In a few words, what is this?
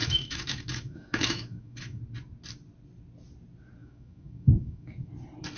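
plastic bricks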